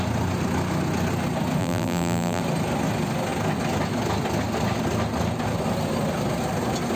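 Mahindra Arjun Novo 605 DI-MS 4x4 tractor's diesel engine running loud and steady, with an even low drone.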